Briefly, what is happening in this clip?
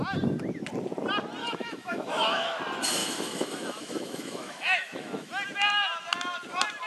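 Several men's voices shouting and calling across an outdoor football pitch, often at once.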